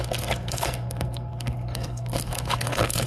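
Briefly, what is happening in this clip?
Metallic foil trading-card pack wrapper being torn open and crinkled by hand.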